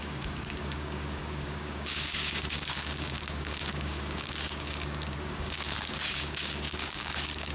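Clear plastic packets of resin diamond-painting drills crinkling and rustling as they are handled. The handling starts about one and a half seconds in and goes on in irregular bursts of crackle.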